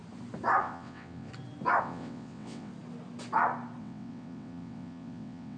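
A dog barking three single times, at about a half, one and a half and three and a half seconds in: alert barks at someone arriving at the front door.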